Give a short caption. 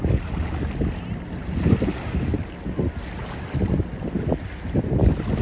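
Wind buffeting the microphone.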